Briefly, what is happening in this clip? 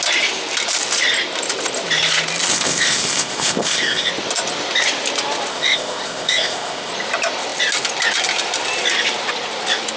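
Plastic packaging crinkling and rustling as small plastic parts are unwrapped, with many light clicks and clacks of the parts being set down on a glass tabletop.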